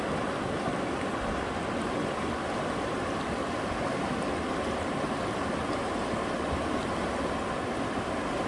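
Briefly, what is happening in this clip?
Shallow mountain stream rushing steadily over rocks and small rapids.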